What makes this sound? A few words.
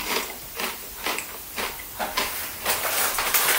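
chewing crisps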